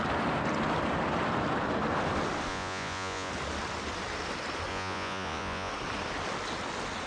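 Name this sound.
stream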